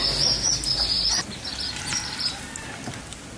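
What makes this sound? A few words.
bird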